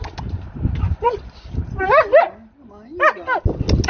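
Siberian husky whining and "talking": short yowling calls that rise and fall in pitch, a brief one just over a second in, a quick pair around two seconds and another near the end.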